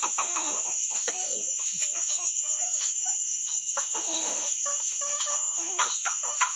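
Ko shamo bantam pullets clucking in short, irregular calls over a steady high-pitched insect chorus.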